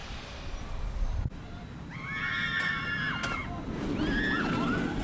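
Riders screaming on a steel roller coaster: several long screams that rise and fall, starting about one and a half seconds in, over a low rumble from the coaster train on its track that is loudest near the middle.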